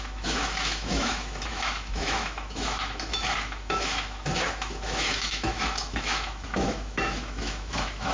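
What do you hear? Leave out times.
Wooden spatula scraping and knocking around a stainless steel frying pan as almonds are stirred in caramel, with irregular clattering strokes throughout. This is the continuous stirring as the sugar coating melts back into a glassy caramel.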